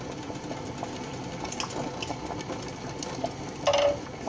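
Wooden spoon stirring food in a skillet on an electric stove: a steady, busy clatter of small scrapes and taps over the simmering pan. A brief louder sound comes near the end.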